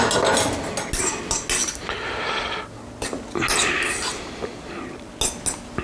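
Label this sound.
fork and bowl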